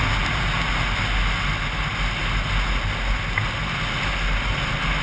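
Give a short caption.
Dual-sport motorcycle engine running as the bike rides a dirt road, heard from a helmet camera with wind and road noise.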